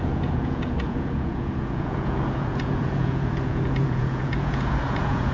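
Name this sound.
traffic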